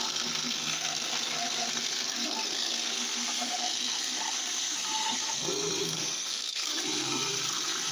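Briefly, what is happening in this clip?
Handheld electric jigsaw running and cutting through a thin wooden panel.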